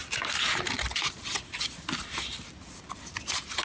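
Coffee-stained, distressed paper pages of a handmade junk journal being turned and handled: paper rustling with small taps and clicks, busiest in the first second and quieter in the middle.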